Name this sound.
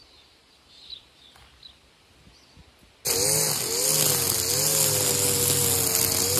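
string trimmer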